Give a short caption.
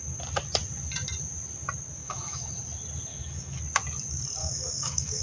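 Insects trilling.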